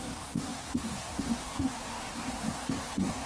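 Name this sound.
pencil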